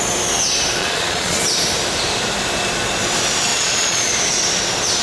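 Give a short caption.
Steady workshop machinery noise, with high squealing tones that glide up and down and a run of short, sharp squeaks.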